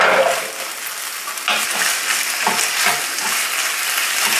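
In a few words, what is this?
frying food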